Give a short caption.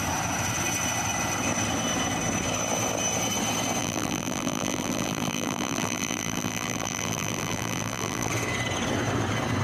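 Sikorsky S-64 Air-Crane firefighting helicopter hovering low over a pond, drawing water up through its snorkel hose: loud, steady rotor and twin-turbine noise with a constant high whine over it.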